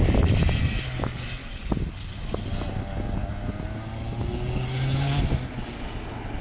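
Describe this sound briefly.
Vortex ROK 125cc two-stroke kart engine revving up and down as the Tony Kart laps the circuit.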